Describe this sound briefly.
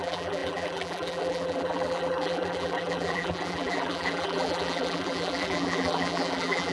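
Diesel locomotive hauling a passenger train away from a station: the engine running, with wheels clattering over the rails.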